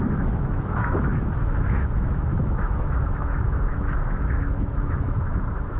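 Jet ski engine running steadily under way, heavily buffeted by wind on the microphone.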